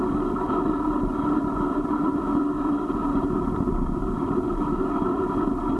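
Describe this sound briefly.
Steady running noise of a vehicle moving down a paved mountain road: an even hum and rumble that stays at one pitch throughout.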